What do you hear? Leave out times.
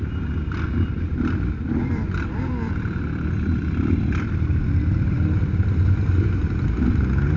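Several motorcycle engines running at low speed in a slow-moving group, a steady low rumble.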